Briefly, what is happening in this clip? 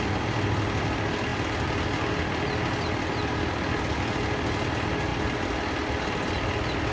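Fire engine's diesel engine idling steadily, a constant drone.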